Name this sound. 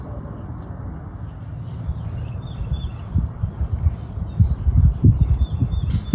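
birds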